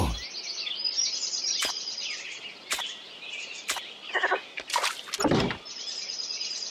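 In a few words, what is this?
frog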